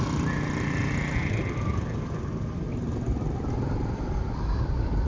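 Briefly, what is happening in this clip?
Small motorcycle engine running steadily as it is ridden along.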